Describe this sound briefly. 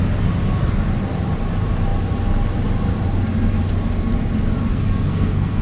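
Street traffic at a standstill in a jam: car and bus engines idling with a steady low hum.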